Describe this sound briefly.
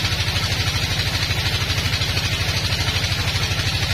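Band sawmill cutting through a teak log: a steady machine drone with the hiss of the blade in the wood.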